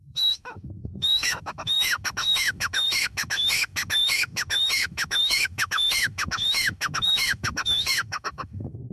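Gray francolin calling: two single notes, then a fast run of repeated sharp notes, about three a second, that stops about a second before the end.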